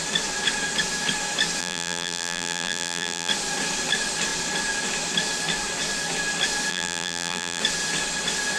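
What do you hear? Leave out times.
Running treadmill: a steady motor whine and belt hiss.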